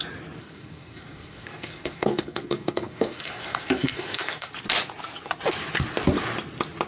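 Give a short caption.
Makeup things being handled at close range: light clicks and taps of cosmetic cases.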